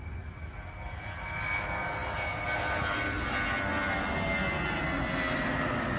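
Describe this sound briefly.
Airbus A319 airliner's twin jet engines at takeoff thrust as it climbs out past the listener.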